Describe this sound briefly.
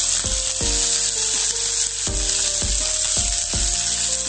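Sliced garlic, green chillies and ginger sizzling as they fry in hot oil in a pan.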